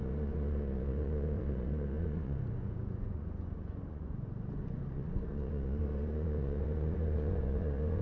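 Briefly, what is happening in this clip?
Vespa GTS 300 scooter's single-cylinder four-stroke engine under way.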